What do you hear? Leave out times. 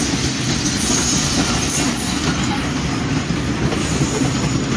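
A long freight train of open-top wagons rolls past close by: a steady rumble of steel wheels on the rails, with wheel clatter.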